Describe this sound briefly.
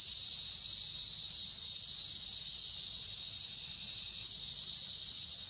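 Dense insect chorus: a steady, high-pitched drone that holds at an even level.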